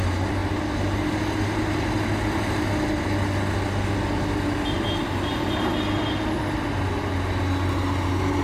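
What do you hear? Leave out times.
Komatsu PC200 hydraulic excavator's diesel engine running steadily while it digs and swings loads.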